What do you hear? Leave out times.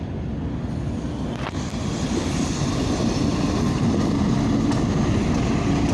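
TEP70 diesel locomotive running and rolling past on the rails as it moves up to couple onto a passenger train. Its 16-cylinder diesel engine is running.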